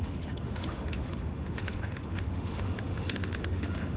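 Water dripping and trickling off a smallmouth bass into the river, with scattered small splashes over a steady low rumble.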